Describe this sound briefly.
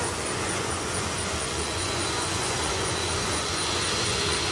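Steady droning hum of a honeybee colony crowding an open hive frame.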